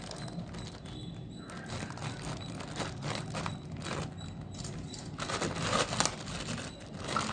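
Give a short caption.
Clear plastic packaging crinkling and crackling irregularly as it is handled and pulled open from around tin toy boats.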